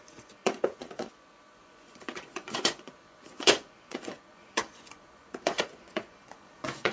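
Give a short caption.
Paint jars and paint tubes clicking and knocking against the plastic shelf and walls of a small mini fridge as they are packed in, in irregular clusters of sharp taps.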